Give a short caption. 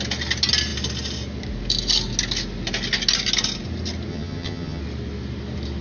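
Coins clinking and dropping through a soda vending machine's coin mechanism, in a series of short jingling bursts.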